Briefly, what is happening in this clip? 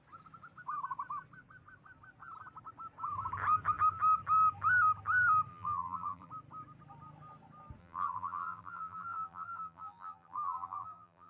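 Zebra dove (perkutut) calling.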